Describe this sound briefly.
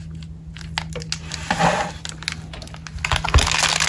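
Clear plastic outer wrap of an MRE pouch crinkling and crackling in bursts as it is handled and pulled at.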